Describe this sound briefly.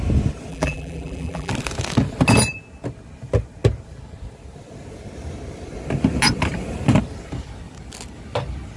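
Camp cooking gear and plastic food containers being handled: a string of clicks, knocks and clinks.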